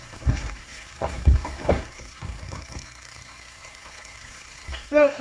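A few light knocks and thuds of a water bottle landing on a tabletop in the first half, then a voice near the end.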